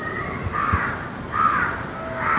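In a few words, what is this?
crow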